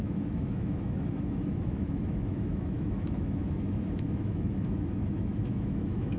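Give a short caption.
Steady low rumble of an Airbus A320 airliner, engines and airflow, heard from inside the passenger cabin.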